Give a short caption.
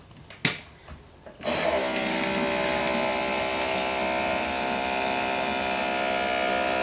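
A steady electrical hum with many even overtones, like a mains-powered motor or appliance.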